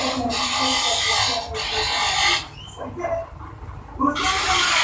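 Gram-flour batter dropped by hand into hot oil in an iron karahi, the oil sizzling loudly around the frying dumplings. The sizzle eases off about two and a half seconds in and surges again as more batter goes in.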